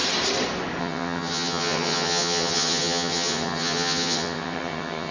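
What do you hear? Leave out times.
Drawing strokes rubbing and scraping on an upright canvas.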